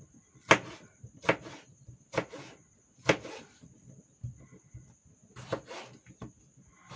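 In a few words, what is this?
knife chopping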